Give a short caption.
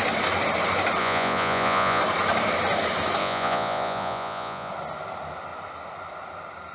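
Electric light rail train passing on the tracks.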